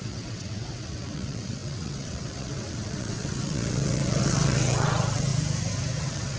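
Low engine rumble that grows louder, peaks about four and a half seconds in, then eases off: a vehicle passing by.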